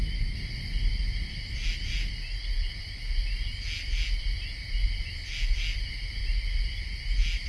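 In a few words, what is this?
cricket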